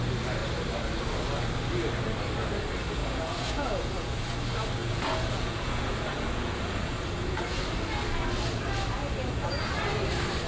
嘉義東市場, Chiayi City - Walking in the very old market
Walking in the very old market, Traffic sound